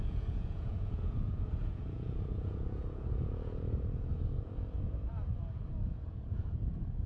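Wind noise on the microphone of a moving bicycle, with a motorcycle engine going by and rising in pitch from about two and a half to four and a half seconds in.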